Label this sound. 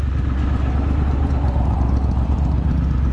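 motorcycle engine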